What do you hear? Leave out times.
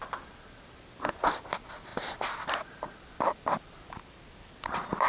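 Scuffs and sharp clicks in four or five short clusters, from someone moving about and handling the camera in a small rock cave.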